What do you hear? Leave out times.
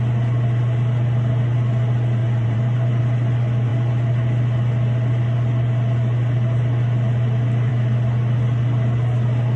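Steady low mechanical hum with a light hiss, as from a running ventilation fan.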